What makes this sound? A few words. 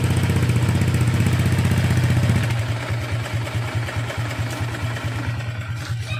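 scooter exhaust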